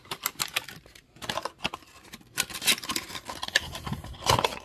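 Handling and opening a toy blind box's packaging: irregular small clicks and taps, quieter for a stretch between about one and two and a half seconds in.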